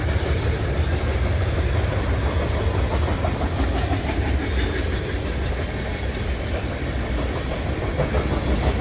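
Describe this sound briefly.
Freight train cars, covered hoppers and tank cars, rolling past steadily: a continuous rumble of steel wheels on the rails with a clickety-clack of wheels over the rail joints.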